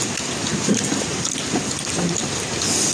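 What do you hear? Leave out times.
Someone chewing young tamarind pods, heard as faint, scattered small crunches and clicks.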